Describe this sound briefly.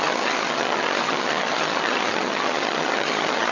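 Steady, even din of sawmill lumber-handling machinery running, as chain transfers carry sawn boards, with no single knock or tone standing out.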